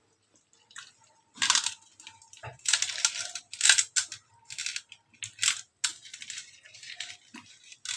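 A hand squeezing and mashing water-soaked, swollen dry dog kibble and rice in a steel bowl: irregular bursts of wet squishing that start about one and a half seconds in.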